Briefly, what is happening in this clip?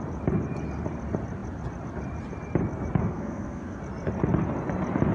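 Aerial fireworks display.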